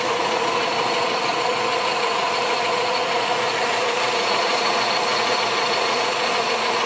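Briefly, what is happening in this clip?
Honda B18C1 1.8-litre four-cylinder engine idling steadily, heard from under the car beside the spinning crank pulley and accessory belt.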